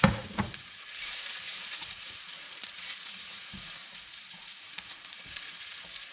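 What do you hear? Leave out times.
Sliced brown birch bolete sizzling in hot olive oil in a frying pan, a steady hiss, while tongs lay the slices in with small clicks against the pan.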